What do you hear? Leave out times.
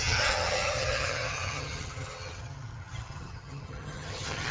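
The motor of a radio-controlled snowmobile whining as it drives through snow, rising and falling in pitch in three runs with a hiss of churned snow.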